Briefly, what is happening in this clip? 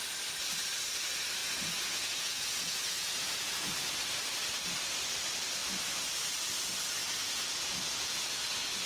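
Steam hissing loudly and steadily from a Great Western-style 4-6-0 steam locomotive as it draws slowly away with its cylinder drain cocks open.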